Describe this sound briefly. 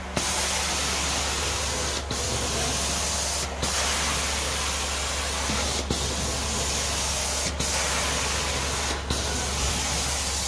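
Carpet-cleaning extraction wand spraying hot water into carpet and vacuuming it back up.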